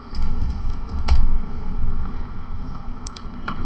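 Computer keyboard typing: a handful of scattered key clicks as a number is entered, with low thuds through the first second and a half.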